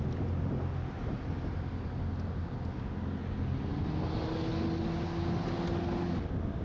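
Wind buffeting the microphone over a steady low hum, with a faint, slightly rising tone from about three and a half to six seconds in.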